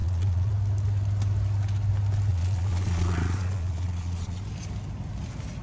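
Steady low hum of the running ducted air-conditioning system in the roof space, with light rustling and ticks as cables are handled.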